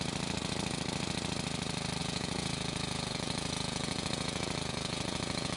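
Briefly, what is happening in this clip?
Cold start of a Shindaiwa T344 two-stroke string trimmer after sitting unused all winter: several short, separate bursts from the recoil-start pulls.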